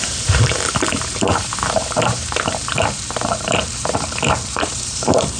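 A string of short, close-miked wet squelches and clicks, roughly one every half second to second, from wet king crab and drink being handled and eaten.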